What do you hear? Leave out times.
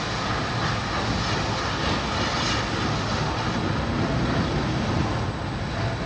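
Steam locomotive hissing steadily as steam escapes, with no clear beat or rhythm.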